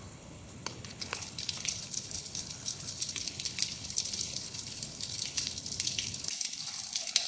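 Water jet from a garden hose fitted with an empty pen-barrel nozzle, spraying upward and falling back on leaves and ground: a steady hiss with a dense, irregular patter of drops that picks up about a second in.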